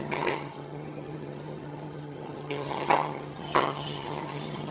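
Metal kitchenware clinking a few times as a saucepan of tea is handled on the stove: one clink about half a second in, then three more close together a little past halfway. A steady low hum runs underneath.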